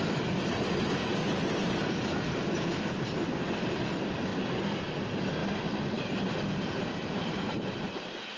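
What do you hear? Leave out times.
Coal hopper cars of a freight train rolling past close by: a continuous roar of steel wheels on rail with clickety-clack over the joints.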